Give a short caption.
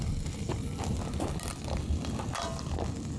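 Dishes and utensils clinking and clattering as they are handled, with scattered knocks and rustling.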